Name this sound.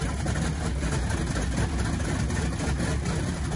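radial engine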